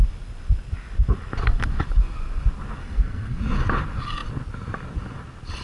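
Irregular low thumps and crunching of a roped climber's boots and ice axe working in snow, with a few sharp clicks.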